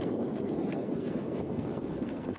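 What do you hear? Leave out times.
Outdoor ambience at a youth soccer match.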